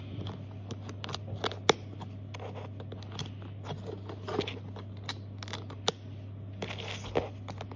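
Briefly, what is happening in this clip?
Lego bricks being handled and pressed together.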